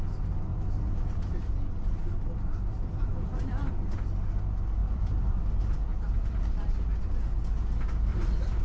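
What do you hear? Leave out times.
Volvo B9TL double-decker bus with a nine-litre six-cylinder diesel and ZF Ecolife gearbox, driving along, heard from inside on the upper deck as a steady deep drone.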